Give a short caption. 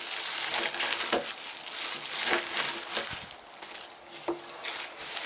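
Packaging being unwrapped by hand: plastic and paper wrapping crinkling and rustling, with many small crackles, starting suddenly.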